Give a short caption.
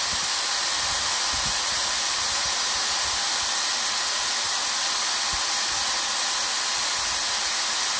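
1200-watt electric car polisher running steadily with no load: an even, hissing motor whir that holds the same level throughout.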